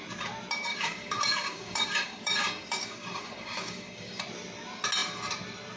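A metal spoon scraping and clinking against the inside of a cooking pot as thick sauce is scraped out: a run of sharp scrapes and knocks, irregularly spaced, the loudest about five seconds in.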